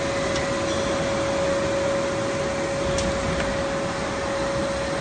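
Semi-automatic corrugated box folder-gluer running: a steady mechanical whir with a constant hum, and a couple of faint clicks.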